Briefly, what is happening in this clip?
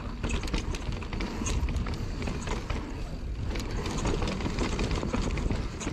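Mountain bike ridden down a bike-park trail: tyres rolling over dirt, with the bike clattering and rattling over bumps throughout and a steady low rumble underneath.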